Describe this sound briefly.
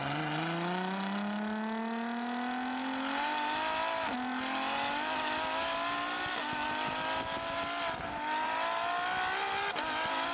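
A Ferrari LaFerrari's V12 and a Ferrari 458 Speciale's V8 launching together from a standing start and accelerating flat out, their engines rising in pitch through a run of quick upshifts.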